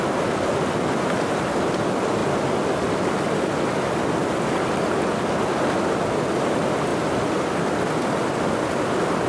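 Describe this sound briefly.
Mountain river water rushing with a steady, unbroken roar.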